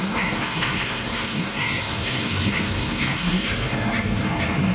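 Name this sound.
forging machinery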